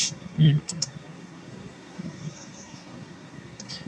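Two quick pairs of clicks from a laptop being used, about a second in and again near the end. These follow a short breath and a brief murmur at the start, over quiet room tone.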